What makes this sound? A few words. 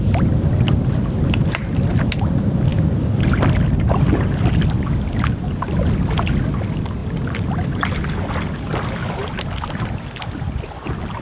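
paddling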